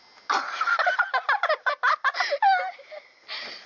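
Girls giggling and laughing in a quick run of short bursts, starting about half a second in and trailing off after about three seconds.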